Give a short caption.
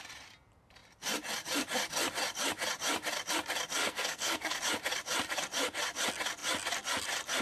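Wooden-framed bow saw cutting through a mossy dead log with rapid, even back-and-forth strokes.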